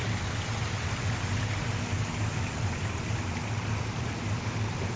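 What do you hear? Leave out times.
Steady rushing noise with a low hum underneath.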